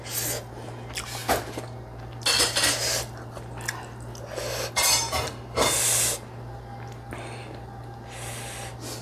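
A person eating hot fried rice noodles: several short slurps and sucked-in breaths, with a metal fork clinking and scraping against a glass dish, over a steady low hum.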